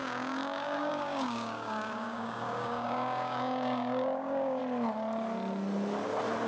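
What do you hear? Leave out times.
A 2021/22 Ford Raptor's high-output 3.5-litre twin-turbo EcoBoost V6 being revved hard through its active-valve exhaust as the truck does donuts in snow. The engine note climbs and falls over and over.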